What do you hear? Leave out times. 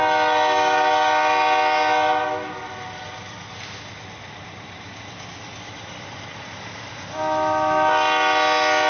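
A diesel locomotive's multi-note air horn sounds three blasts for a grade crossing.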